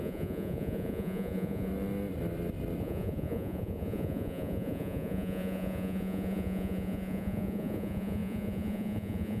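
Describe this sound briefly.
Honda CRF250R dirt bike's single-cylinder four-stroke engine running under load on the road.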